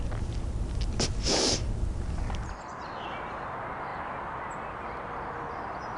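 A tearful woman sniffs once, sharply, just under one and a half seconds in, over a low room hum. About two and a half seconds in this gives way to a faint, steady outdoor hiss.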